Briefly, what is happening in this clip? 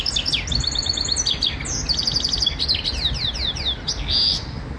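Jilguero × canary hybrid (mixto) singing in bouts of fast, high, sweeping and trilled notes.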